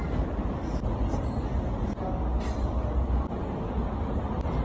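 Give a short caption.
Steady low rumble of outdoor background noise, with a few faint clicks scattered through it.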